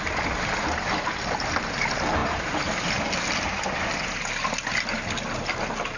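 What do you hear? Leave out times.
Volvo EC380 excavator running steadily, its diesel engine and hydraulics working while the steel bucket scrapes and clatters through broken slate slabs, with sharp knocks of stone on steel now and then.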